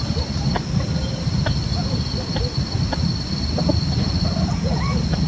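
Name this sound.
chicken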